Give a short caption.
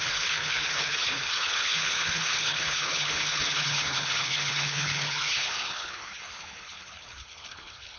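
Handheld electric angle grinder run against the steel of a car door hinge where a bolt has been welded: a few knocks of handling.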